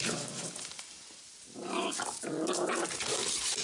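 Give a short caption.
Puppies growling in play as they wrestle in and around a cardboard box, with scratching and crumpling of the cardboard under their paws. The growls come in stretches.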